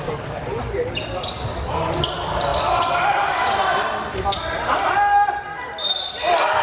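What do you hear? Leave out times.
A basketball bouncing on a hardwood gym floor during live play, with players and spectators calling out, all echoing in a large sports hall.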